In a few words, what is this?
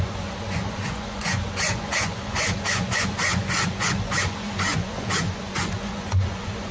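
cordless drill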